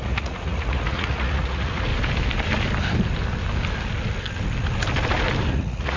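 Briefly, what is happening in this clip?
Wind buffeting the action camera's microphone as a mountain bike rides along a dirt trail, with a steady low rumble and frequent small knocks and rattles from the bike going over the bumps.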